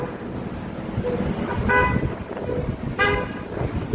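Street traffic running by, with two short vehicle-horn toots: one about halfway through and another about a second later.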